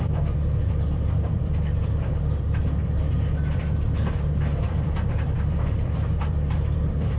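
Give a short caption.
Massey Ferguson tractor engine running steadily under load, heard from inside the cab, with an irregular clatter of knocks as a trailed Kivi Pekka stone picker rakes up stones and lifts them into its hopper.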